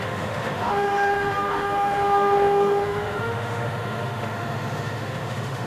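A long, steady horn-like tone starts about a second in and holds one pitch for about two and a half seconds before it stops, over a steady background hum.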